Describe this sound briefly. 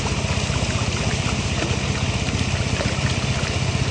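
A small engine running steadily, a low hum with a fast, even pulse, under a constant hiss like running water.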